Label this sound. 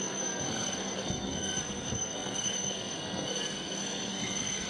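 train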